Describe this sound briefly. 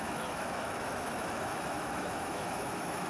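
Boeing 737 jet engines running steadily as the airliner taxis past: a loud, even rush of engine noise with a thin high-pitched whine over it.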